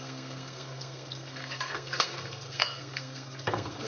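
Cashew nuts deep-frying in hot oil in a metal pot, sizzling steadily, while a metal slotted spoon stirs them and clinks against the pot a few times in the second half.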